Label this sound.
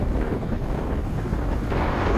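wind noise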